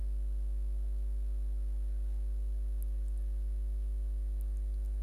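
Loud steady electrical hum at mains frequency, about 50 Hz, with a ladder of weaker overtones, unchanging throughout.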